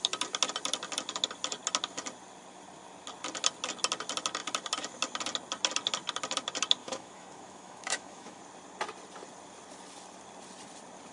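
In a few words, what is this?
frying food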